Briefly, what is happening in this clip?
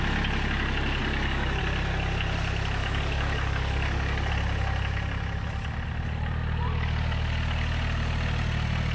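Farm tractor engine idling while it warms up in freezing cold.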